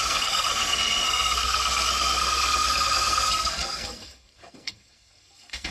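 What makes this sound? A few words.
machine motor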